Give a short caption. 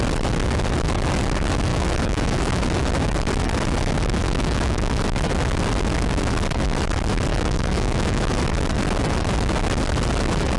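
Open-cockpit biplane in steady cruise: engine drone and rushing wind buffeting the microphone, so loud it pins the recording at full scale and stays unchanged throughout.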